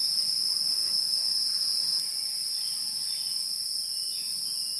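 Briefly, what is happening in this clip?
A steady, high-pitched insect chorus.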